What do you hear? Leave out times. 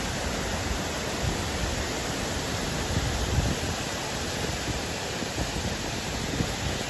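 Rushing water of a mountain creek pouring over a rocky waterfall, a steady even rush.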